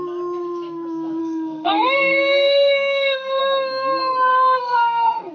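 Husky howling: a long, slowly falling howl, then a higher howl that begins about two seconds in, overlapping the end of the first, holds steady for about three and a half seconds and drops away near the end.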